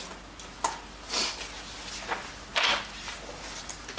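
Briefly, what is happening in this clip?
Scattered brief knocks, clicks and rustles of things being handled, about half a dozen.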